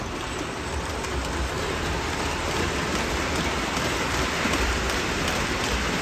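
MTH RailKing Union Pacific Hudson O-gauge locomotive and its passenger cars rolling along three-rail track: a steady rumbling hiss of metal wheels on the rails and the locomotive's motor, with faint clicks over the rail joints, swelling a little as the train passes close. No chuff or whistle, since the locomotive's sound board is burned out and it now runs on a bridge rectifier.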